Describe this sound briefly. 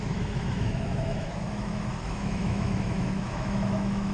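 Car engine droning steadily under road and tyre noise, heard from inside the cabin at highway speed.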